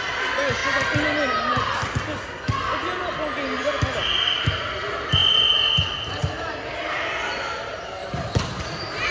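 Volleyball thudding off hands and the hardwood sports-hall floor, a series of sharp echoing thumps amid players' voices. Two short high-pitched tones come about four and five seconds in.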